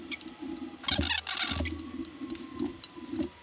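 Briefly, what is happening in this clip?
Long-nosed pliers and wire leads clicking and scraping against the amplifier's metal chassis as a wire is bent and fitted into place.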